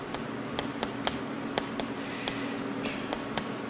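Chalk writing on a blackboard: a string of light clicks and taps as the chalk strikes the board, a few each second, over a steady low hum.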